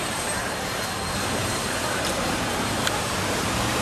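Steady road-traffic noise from cars along a busy curbside.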